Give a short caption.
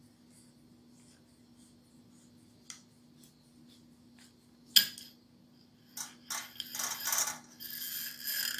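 Steel parts of a Honda CD front fork (tubes, springs, small fittings) clinking and clanking as they are handled and set down in a metal pan.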